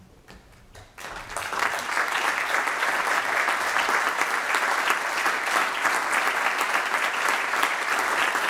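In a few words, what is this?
audience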